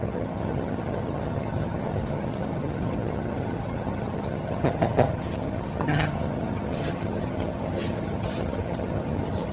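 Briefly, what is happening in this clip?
Flat rice noodles (kway teow) heating in a nonstick frying pan with a faint steady sizzle over a low steady hum.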